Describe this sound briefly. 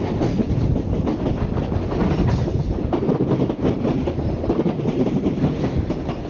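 Electric passenger train running on the JR Kagoshima Line, heard through an open carriage window: a steady rumble of wheels on rail and rushing air, with the clicks of rail joints.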